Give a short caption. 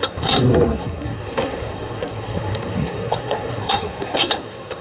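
Irregular metallic clinks and knocks as a steel engine mount bracket plate, with its bolts set in it, is handled and worked into place against the engine.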